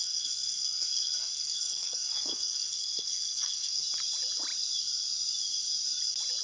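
Dense chorus of insects in the Amazon rainforest, a steady high-pitched buzzing, with scattered short falling chirps from other small animals.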